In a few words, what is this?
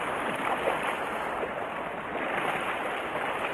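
ocean waves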